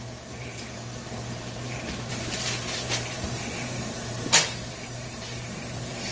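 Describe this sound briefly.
A steady low machine hum.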